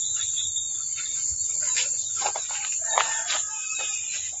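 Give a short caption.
A steady, high-pitched drone of insects, typical of crickets or cicadas, with faint scattered ticks, chirps and rustles over it.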